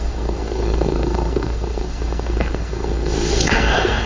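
A domestic cat purring steadily as it is stroked.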